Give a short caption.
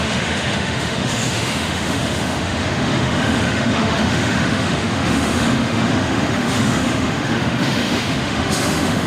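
Freight train passing close by.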